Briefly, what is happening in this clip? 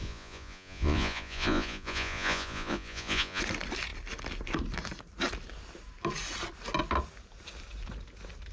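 Irregular crackling, crinkling and clicking from a cat pressed right up against the microphone, with a few sharper clicks scattered through.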